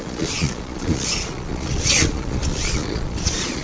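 Paracord being paid out hand over hand, a series of quick zipping strokes as the cord slides through the hand and over the fir branches.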